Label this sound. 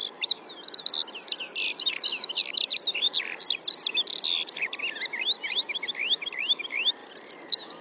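birds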